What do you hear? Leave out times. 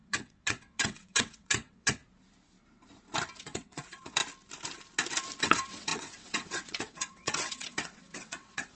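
A small steel trowel tapping and scraping against concrete blocks, chipping dried mortar off the foot of a plastered wall, with bits of rubble clinking.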